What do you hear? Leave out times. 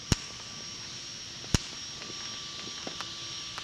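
Distant fireworks popping.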